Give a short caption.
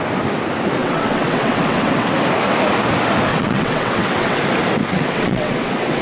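Surf washing onto a sandy beach: a steady rush of breaking waves.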